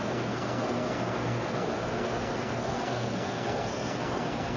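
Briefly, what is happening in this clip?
BTS Skytrain electric train moving along the elevated platform, with steady wheel-on-rail noise and a low motor hum.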